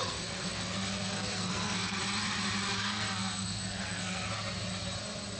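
A V-tail quadcopter in flight: the faint, steady hum and hiss of its electric motors and propellers, swelling slightly in the middle.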